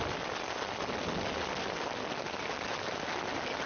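Hail and rain hitting the tent's fabric in a dense, steady crackle.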